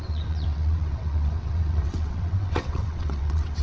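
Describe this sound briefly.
Tennis ball struck by rackets during a rally.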